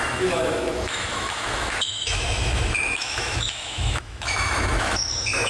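Table tennis rally: the ball clicking off bats and table in a hall, with short high squeaks and voices in the background.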